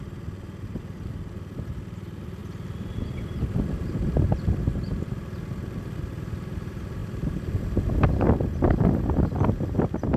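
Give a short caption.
Riding a motorbike along a road: wind rumbling and buffeting on the microphone over the bike running.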